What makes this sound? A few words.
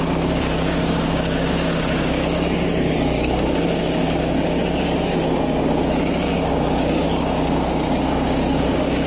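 mower engine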